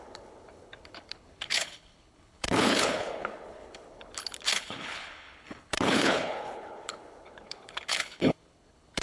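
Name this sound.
shotgun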